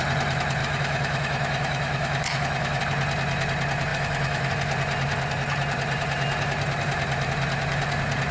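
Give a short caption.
Usha Janome MC 450 computerised embroidery machine running, its needle stitching steadily and rapidly through fabric in the hoop.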